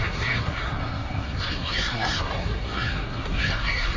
In the park's kids game area, Traffic sound, The park gathers a lot of children every night